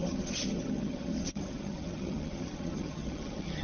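Steady low hum with a faint hiss, and a short click about half a second in.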